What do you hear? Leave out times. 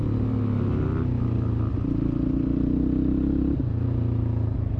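Yamaha Raptor 700R ATV's single-cylinder four-stroke engine running and revving up and down as it rides, with dirt bike engines nearby.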